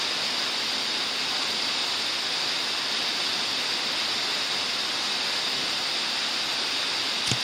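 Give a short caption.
Steady rushing hiss, even and unchanging.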